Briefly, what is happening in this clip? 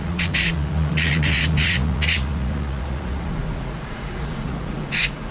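Soft charcoal stick scratching across drawing paper in short, light strokes, singly and in quick clusters with pauses between, as a loose outline is sketched in. A steady low hum sits underneath.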